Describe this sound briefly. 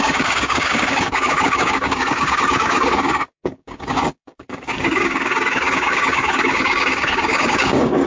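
A hand hacksaw cuts through a carbon electrode rod in steady, scratchy strokes, in two spells with a short break between them.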